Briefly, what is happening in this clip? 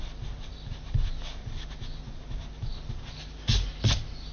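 Rubber eraser scrubbing back and forth on paper, rubbing out pencil guide lines, in short irregular strokes.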